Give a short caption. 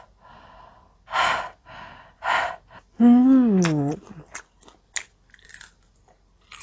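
A woman drinking a glass of somaek (soju and beer): three short breathy exhales.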